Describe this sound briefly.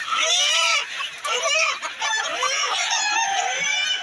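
A large flock of chickens clucking and squawking, many calls overlapping without a break.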